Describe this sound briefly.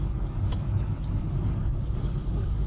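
Steady low rumble of car engine and tyre noise inside the cabin, recorded by a dashcam, with a couple of faint clicks.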